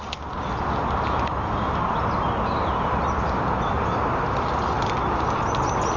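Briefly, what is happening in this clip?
Steady outdoor rushing noise.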